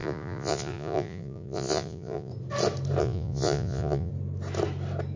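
Kitchen knife chopping a bunch of soup celery (Chinese leaf celery) on a cutting board: a string of crisp cuts, roughly two a second.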